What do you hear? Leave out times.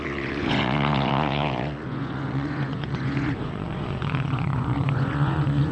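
Dirt bike engine revving hard and easing off again and again as it is ridden through loose sand, its pitch climbing and falling with the throttle and gear changes.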